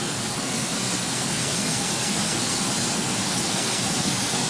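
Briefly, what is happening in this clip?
Steady rushing noise of running food-processing machinery, a bubble washing machine churning water and conveyors running, with a faint steady hum underneath.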